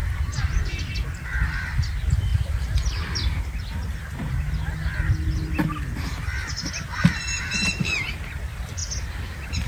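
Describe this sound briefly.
Birds calling.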